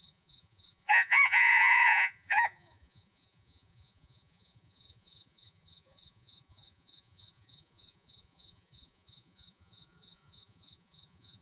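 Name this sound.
rooster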